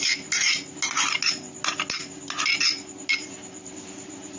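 Chopped coriander being tipped and scraped out of a small bowl onto shredded vegetables: a quick run of light scrapes and clinks against the bowl over the first three seconds or so, then quieter.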